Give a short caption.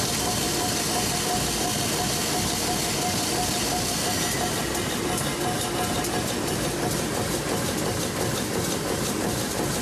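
Wire-processing machinery running steadily as wire feeds through roller guides.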